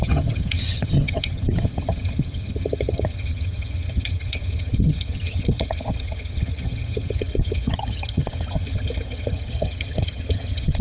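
Underwater sound picked up by a camera submerged in the sea: a steady muffled low rumble with many scattered sharp clicks and crackles. Right at the end comes a short, loud, muffled pitched sound that wobbles up and down in pitch.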